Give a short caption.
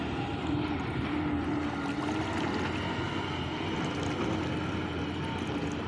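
Water sloshing and trickling around a man wading waist-deep as he lifts a nylon gill net out of a river and handles it, over a steady low hum.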